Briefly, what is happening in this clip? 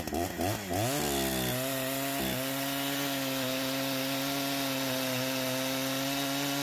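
G272 clone chainsaw with a 36-inch bar and full chisel chain cutting a 32-inch green hardwood log.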